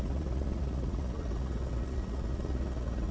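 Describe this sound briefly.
Steady low drone of a helicopter's engine and rotor, recorded from on board the aircraft.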